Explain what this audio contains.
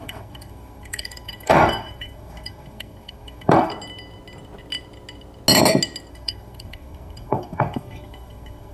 Sound effects > Objects / House appliances
Glasses on counter
Glasses with ice water, clinking, set down on counter.
glass, ice, clink, counter, glasses